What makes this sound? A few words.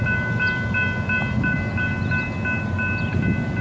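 train horn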